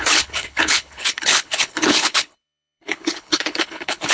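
Irregular metallic clicks, taps and scrapes of tools and sockets on the steel nuts of the turbocharger studs as they are worked off, stopping dead for about half a second midway.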